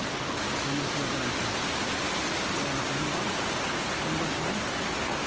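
Mountain river rapids rushing steadily over boulders: a loud, even roar of white water.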